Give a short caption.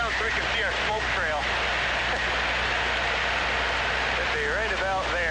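Cessna 152's four-cylinder Lycoming O-235 engine and propeller droning steadily in cruise flight, heard from inside the cockpit.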